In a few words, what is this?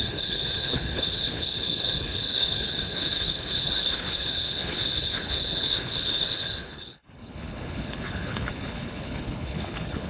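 insects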